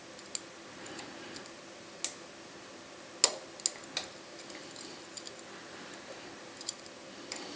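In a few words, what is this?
lock pick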